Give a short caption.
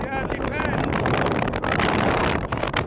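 Loud wind buffeting the microphone of a camera carried on a tandem paraglider in flight.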